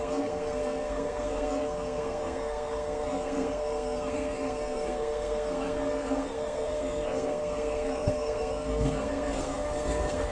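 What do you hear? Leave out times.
Alfawise U10 3D printer printing PLA. Its stepper motors whine in short tones that keep changing pitch as the print head and bed move, over a steady hum.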